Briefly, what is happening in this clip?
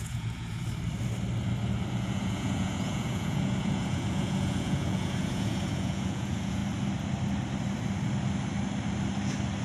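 A Kobelco SK200-8 hydraulic excavator's diesel engine runs steadily under hydraulic load as it digs and swings soil.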